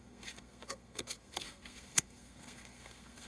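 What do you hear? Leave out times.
Cardboard trading cards from a 1981 Donruss wax pack being handled and swapped in the hand: a string of light clicks and papery rustles as the cards slide and flick against each other.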